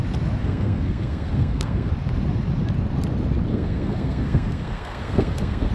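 Wind buffeting the microphone in a heavy, churning low rumble, over the wash of sea waves breaking on the shore.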